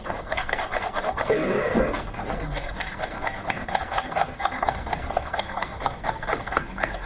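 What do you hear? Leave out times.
Small hand file being worked by hand in quick back-and-forth strokes on a pipe part clamped in a bench vise, with a few brief pauses between runs of strokes.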